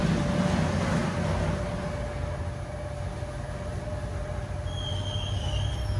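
Automatic car wash machinery running: a steady hiss, strongest in the first two seconds, over a low rumble and a steady whine, with short high squeaks about five seconds in.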